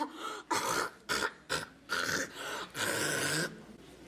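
A woman retching and coughing hoarsely into a plastic bag: a run of about nine short, harsh, rasping bursts, the last and longest starting about three seconds in.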